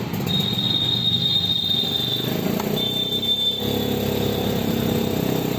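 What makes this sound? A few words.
gear puller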